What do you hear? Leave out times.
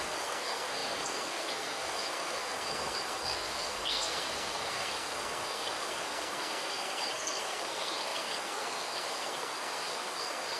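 Outdoor spring ambience.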